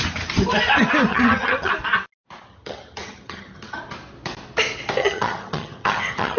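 People laughing in short repeated bursts, broken by a brief gap about one and a half seconds in.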